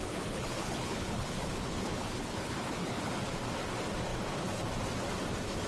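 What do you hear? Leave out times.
Hurricane-force wind blowing loud and steady, with wind buffeting the microphone.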